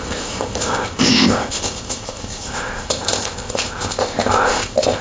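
A small terrier's claws clicking faintly and irregularly on a hard floor as it moves about, with a brief soft murmur about a second in.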